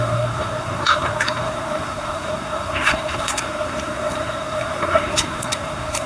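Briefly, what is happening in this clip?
Scattered light clicks and taps from a smartphone's display assembly and plastic housing being handled and set down on a rubber work mat.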